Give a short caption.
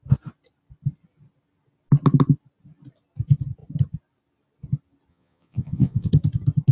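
Computer keyboard keys clicking in short scattered bursts.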